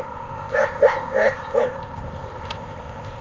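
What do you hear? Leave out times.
German shepherd puppies, eight weeks old, yipping.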